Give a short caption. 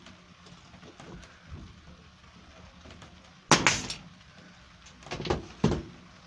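Staple gun firing staples into a plywood and pine bending former.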